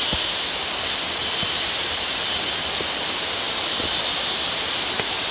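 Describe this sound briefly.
Steady rush of a rocky rainforest stream.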